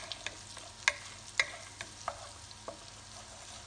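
Sliced garlic and butter sizzling in a saucepan as they brown, with a wooden spoon stirring and knocking against the pan at uneven intervals.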